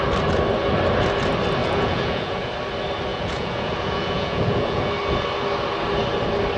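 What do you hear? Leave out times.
Airbus A320's IAE V2500 turbofans at takeoff thrust during the takeoff roll.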